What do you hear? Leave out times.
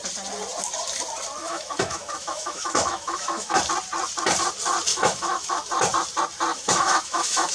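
A flock of chickens clucking and calling as they forage, with many sharp clicks throughout.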